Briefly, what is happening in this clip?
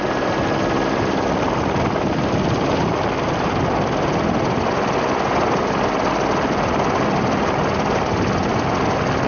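Steady helicopter rotor and engine noise heard from aboard the helicopter. Over it come two held, chord-like blasts of a steam locomotive whistle.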